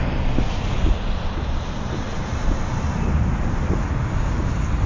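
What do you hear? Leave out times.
Firework bomb tube (Pyroland Giga Geil) going off.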